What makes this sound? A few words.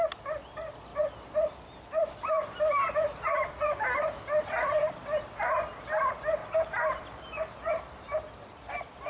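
dog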